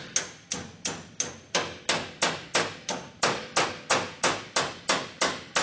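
Hand hammer striking the sheet-steel floor area of a car body shell in a steady run of about three blows a second, each a sharp metallic strike with a short ring. The hammering stops at the very end.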